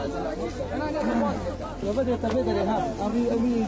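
People talking, voices overlapping in casual chatter, with a low steady hum underneath.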